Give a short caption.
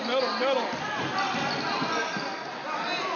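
A basketball game in a large gym: a ball bouncing on the hardwood court while players and spectators call out.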